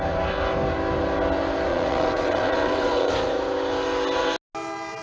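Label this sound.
train horn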